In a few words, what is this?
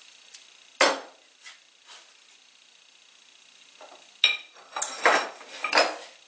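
metal parts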